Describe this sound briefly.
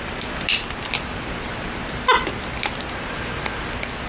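Capuchin monkey gnawing on a die-cast toy car: a few sharp clicks of teeth on the car.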